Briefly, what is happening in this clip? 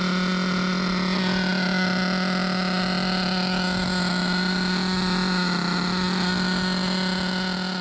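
Small two-stroke glow-fuel engine of a 1/8-scale Serpent SRX8 nitro buggy running at a steady idle on the stand during break-in, its pitch holding level.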